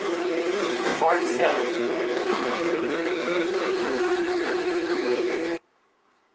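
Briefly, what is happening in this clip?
Drill press running steadily with a half-inch bit boring into a small clamped piece of wood: a steady motor hum under a hiss of cutting.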